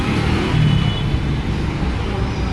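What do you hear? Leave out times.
Steady road traffic noise, a low rumble with a few short high tones over it.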